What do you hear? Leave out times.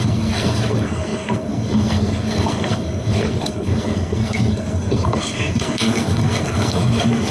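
Hand-cranked metal meat grinder being turned, its auger crushing chocolate and pushing it through the cutting plate: faint, irregular clicking and creaking.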